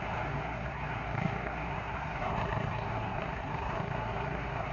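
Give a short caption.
Small petrol engine of a rail profile grinder running steadily while its grinding wheel grinds down a fresh thermite weld on the rail, a constant engine drone with the rasp of stone on steel over it.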